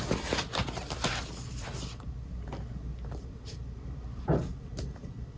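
Cardboard LP record jacket being handled and turned over: a quick run of rustles and light clicks in the first two seconds, then a few scattered ticks and one louder knock about four and a half seconds in.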